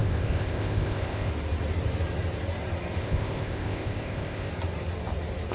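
Heavy truck's diesel engine idling with a steady low rumble.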